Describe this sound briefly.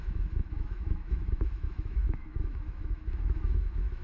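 Steady wind rush and road noise of a car driving along, picked up by a camera mounted on its hood, with a heavy low rumble throughout.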